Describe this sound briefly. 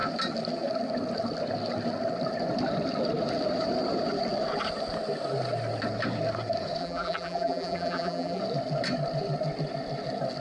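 Underwater sound through a camera housing: scuba divers' regulators and exhaled bubbles gurgling, with a few sharp clicks.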